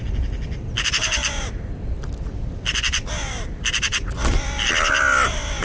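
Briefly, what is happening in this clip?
Raven calling: a string of short, harsh croaking caws, often in quick pairs or threes.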